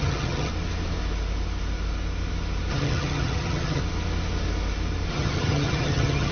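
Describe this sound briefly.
Helicopter running steadily: a constant heavy low drone with several steady whining tones above it, holding one pitch and level throughout.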